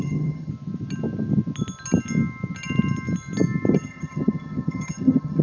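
Metal tube wind chimes struck irregularly by the breeze, several clear notes ringing on and overlapping, over a low, gusty wind rumble.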